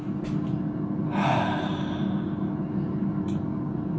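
A short breathy exhale about one and a half seconds in, over a steady low hum from a running air fryer, with a few faint clicks.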